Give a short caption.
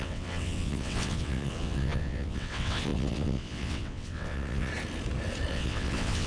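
Wind rushing over the microphone while a mountain bike rolls fast down a packed dirt trail, its tyres running on the dirt.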